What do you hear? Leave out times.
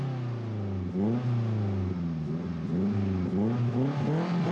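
Daihatsu Sirion (Duet) 1.3 L K3-VE2 DOHC 16-valve four-cylinder heard at the tailpipe through a BRAVE aftermarket muffler, free-revved while stationary. It idles.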